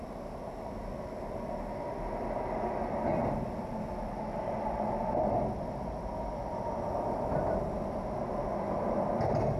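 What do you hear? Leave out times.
Traffic crossing the bridge overhead: a steady rumble that swells as each vehicle passes.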